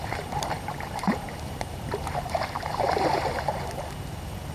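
Water splashing and sloshing at the river's edge as a carp is let go back into the water, in irregular bursts that are loudest late on. There is one sharp click about a second in.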